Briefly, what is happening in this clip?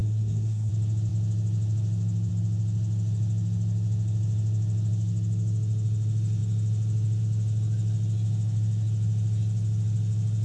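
Gyrocopter engine and propeller in steady cruise flight, a constant low drone heard from inside the cockpit.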